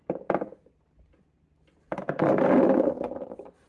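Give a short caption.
A few knocks as a pot of beans is handled.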